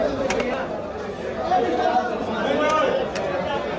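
Chatter of many voices in a busy fish market, with a few sharp clicks of a large knife working along the scaly side of a big rohu carp on a wooden block.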